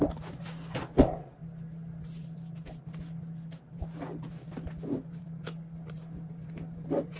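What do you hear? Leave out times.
Corrugated cardboard shipping box being opened and handled: irregular rustles, scrapes and knocks.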